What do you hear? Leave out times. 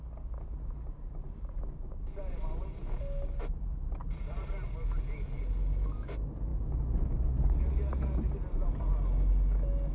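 Steady low rumble of a car's engine and tyres, heard from inside the cabin while driving slowly. Stretches of indistinct talk come and go several times over it.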